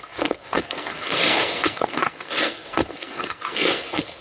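A shovel digging into loose soil: repeated scraping and crunching strikes, about two or three a second, with longer scrapes in between.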